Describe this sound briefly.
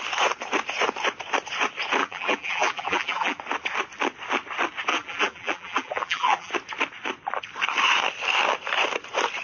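Reshaped ice being bitten and chewed in big bites.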